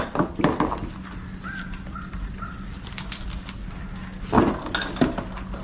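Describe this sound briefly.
Crab trap being shaken out.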